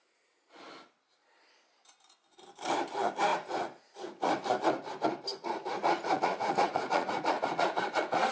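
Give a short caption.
Handsaw cutting through a pine beam to form a tenon, a long run of quick back-and-forth rasping strokes broken by a few brief pauses.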